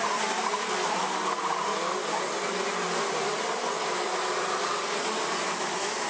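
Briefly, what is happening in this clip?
A pack of KZ125 shifter karts racing past, their 125 cc two-stroke engines running at high revs, many overlapping engine notes rising and falling.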